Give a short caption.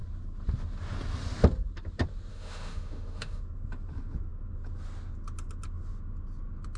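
Clicks, knocks and rustles from the rear cabin of a 2021 Audi Q5 being handled, with a steady low hum underneath.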